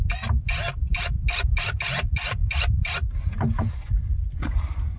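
A hose clamp on a clear vinyl water hose being tightened with a cordless driver: a regular rasping, about four strokes a second for some three seconds, then a couple of softer scrapes.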